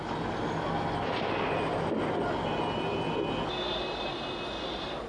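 Steady street-traffic noise with a high squealing tone joining about two and a half seconds in, and a few short sharp knocks, the loudest about two seconds in.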